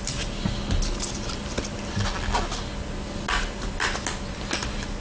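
Light clicks and rustles of Bowman Chrome trading cards being flipped through by hand and slipped into a clear plastic sleeve, with a few sharper ticks in the second half.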